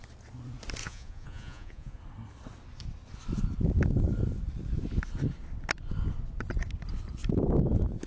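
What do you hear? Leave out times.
Handling noise from a body-worn camera: low rumbling swells as it rubs and bumps against clothing while the wearer moves, with scattered sharp clicks and knocks between them.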